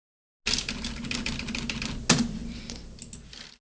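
Typing on a computer keyboard: a quick run of key clicks that cuts in abruptly about half a second in, with one louder keystroke near the middle, then tails off just before the end.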